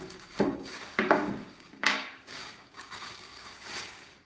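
Clear plastic packaging crinkling and rustling as it is handled, in about half a dozen short bursts.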